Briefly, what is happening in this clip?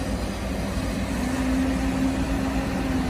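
Diesel engine of heavy logging equipment running steadily with a low rumble.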